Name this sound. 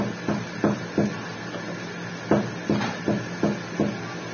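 knocks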